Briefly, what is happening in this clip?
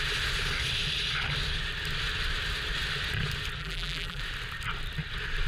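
Skis hissing and scraping over packed snow during a downhill run, with wind rumbling on the microphone.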